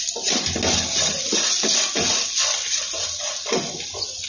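Spatula stirring and scraping chopped onion, capsicum and spices around a non-stick frying pan, with the hot oil sizzling lightly. There are irregular scraping strokes, with a couple of sharper knocks in the first second.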